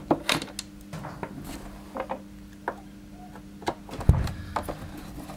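Clicks and light knocks of a long-shank screwdriver working screws out of a Dyson DC08's plastic motor housing, with a single heavy thump about four seconds in. A faint steady hum sits underneath for part of the time.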